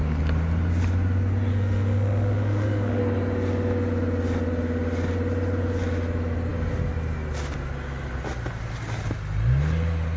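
Engine of an off-road 4x4 running steadily under load, easing off around seven seconds in, then briefly revving up about nine seconds in.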